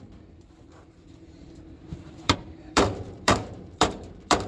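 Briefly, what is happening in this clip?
Hammer blows on the galvanized steel clean-out panel under a grain dryer.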